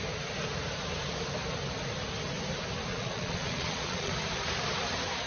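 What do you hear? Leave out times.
Waterfall rushing steadily: a constant, even noise with no breaks or changes.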